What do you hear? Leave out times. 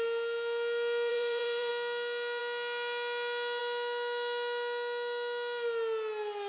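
Sentry 7V8-B outdoor warning siren sounding its attack signal, a loud wail.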